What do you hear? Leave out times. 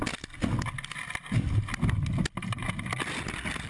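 A Mercedes sedan's engine revving hard.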